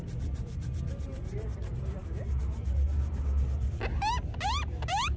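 Shoe-shine brush scrubbing a black leather shoe in rapid, regular strokes over a low background rumble. About three and a half seconds in come three short rising squeaks, the loudest sounds here.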